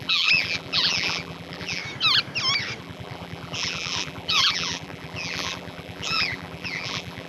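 Nestling songbirds begging from the nest with gaping mouths: about a dozen short, squealing calls that sweep up and down in pitch, at irregular intervals.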